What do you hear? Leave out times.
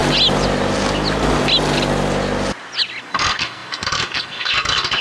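Small birds chirping in short calls.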